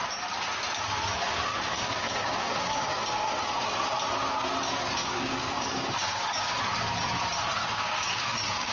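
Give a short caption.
Marx windup toy steam locomotive running on tin-plate track.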